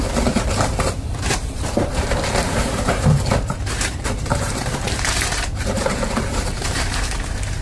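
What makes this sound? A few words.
newspaper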